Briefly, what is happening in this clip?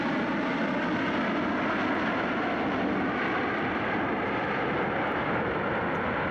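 Jet engines of a Southwest Boeing 737 rolling down the runway past the listener.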